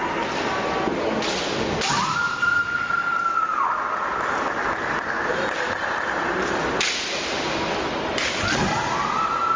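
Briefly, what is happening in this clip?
Kendo bout between two women fencers: sharp cracks of bamboo shinai strikes and stamping on a wooden floor.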